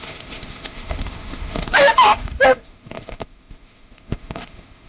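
Scent hound barking three times in quick succession about two seconds in, amid crackling footsteps through scrub.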